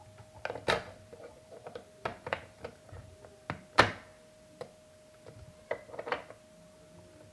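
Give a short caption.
A hard plastic toy elephant being handled and set down on a tabletop: scattered clicks, taps and knocks.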